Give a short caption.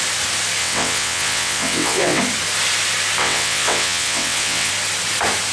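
Chopped vegetables sizzling in a metal frying pan while being stirred with a wooden spoon, with a steady frying hiss.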